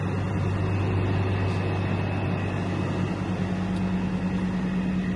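Diesel engine of a heavy dump truck, a Caterpillar C12, idling steadily as a deep, even drone with a faint high whine over it.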